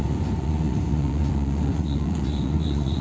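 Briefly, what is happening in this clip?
Car engine and road noise heard from inside the cabin while driving in city traffic.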